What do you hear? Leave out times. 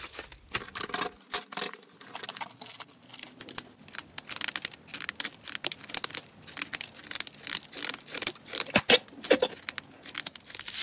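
Slime being kneaded, squeezed and poked by hand: a dense, irregular run of small crackles, pops and squishes, with a few short pauses in between.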